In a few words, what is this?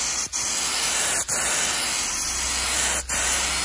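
spray can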